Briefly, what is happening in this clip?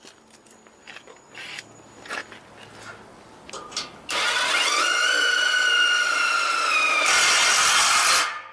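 Cordless power driver sinking self-drilling screws into the steel square-tube frame: three runs of motor whine and screw grinding into metal.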